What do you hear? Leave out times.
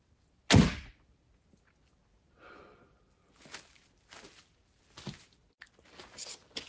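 Traditional recurve bow loosed from full draw.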